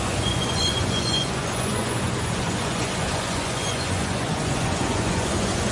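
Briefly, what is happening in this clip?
Steady rumble of road traffic, vehicle engines running and tyres on the road.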